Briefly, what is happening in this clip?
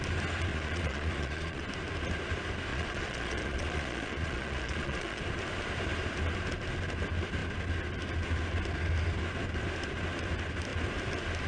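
Wind rushing over the microphone and tyres rumbling on asphalt during a fast road-bike descent.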